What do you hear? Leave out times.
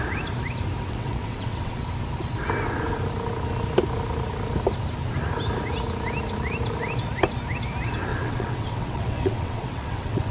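Steady low rumble.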